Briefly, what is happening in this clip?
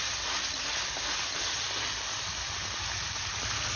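Corn kernels sizzling in hot oil in a wok, a dense steady hiss, stirred with chopsticks.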